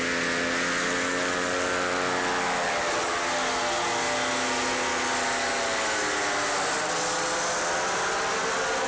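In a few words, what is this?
paramotor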